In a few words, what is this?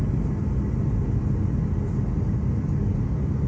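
airliner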